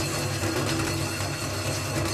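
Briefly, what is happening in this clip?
Meat chopping machine running steadily, its stainless steel blade spinning in the bowl and chopping meat into a fine paste, giving an even machine hum.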